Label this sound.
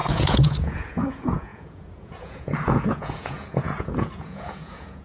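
dog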